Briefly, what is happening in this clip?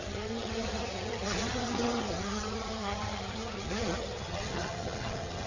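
85 cc two-stroke motocross bikes racing, their small engines buzzing and revving up and down.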